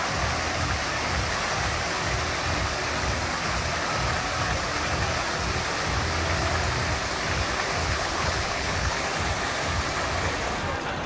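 Water fountain jet falling back into its pool, a steady splashing rush of water.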